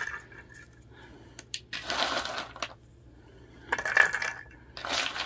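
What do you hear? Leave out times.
Handfuls of shelled peanuts clattering and rattling onto a plastic sieve tray, in four separate short bursts.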